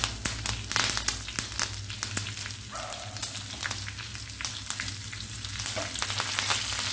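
Hot oil sizzling and crackling in a frying pan as fresh curry leaves go into a tempering of mustard seeds, cumin, garlic and dried red chillies. The sputter gets a little denser toward the end.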